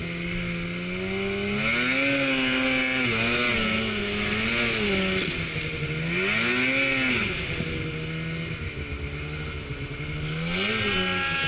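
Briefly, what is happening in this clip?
Polaris RMK Assault snowmobile's two-stroke engine under the rider.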